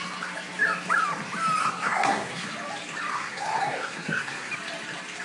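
Bichon Frise puppies whimpering and yipping in a string of short, high-pitched whines that rise and fall in pitch, with one longer falling yelp about two seconds in.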